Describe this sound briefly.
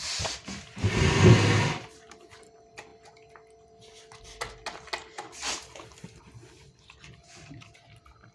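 A small dog eating wet dog food chunks in gravy from a bowl: many small wet smacking and lapping clicks.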